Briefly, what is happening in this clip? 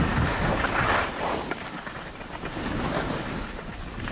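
Wind buffeting the microphone of a snowboarder's helmet or body camera while riding down a slope.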